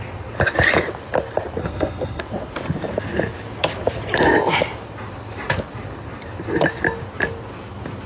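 Handling noise close to the microphone: irregular knocks, taps and light clinks as things are moved about, with no steady machine sound.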